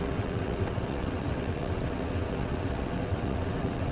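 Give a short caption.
Boeing 737 Classic full flight simulator's cockpit sound: the steady engine and airflow noise of a climb after takeoff, with a steady hum running through it.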